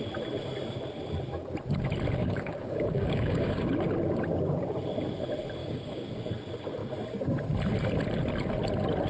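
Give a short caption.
Scuba diver breathing through a regulator underwater.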